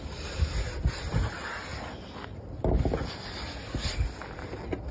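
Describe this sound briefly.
Hands and phone rubbing and scraping against a pickup's front grille and hood edge while fumbling for the hood latch, with a few dull knocks.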